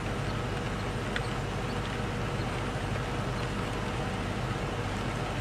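Steady outdoor background hiss with a faint constant hum underneath, broken once by a small click about a second in.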